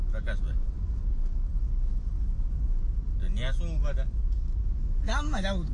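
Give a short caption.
Steady low rumble of a car driving, heard from inside the cabin, under bursts of men's talk.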